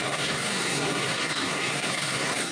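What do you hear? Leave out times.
Belt grinder running, with a knife handle and its brass-coloured fittings pressed against the moving abrasive belt and being ground to shape.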